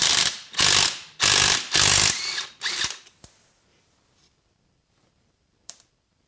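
DeWalt cordless impact wrench hammering at a rust-seized bolt on a Subaru R160 rear differential, in several short bursts over about three seconds before it stops.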